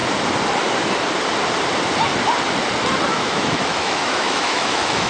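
Ocean surf washing up a shallow sandy beach: a steady rushing noise.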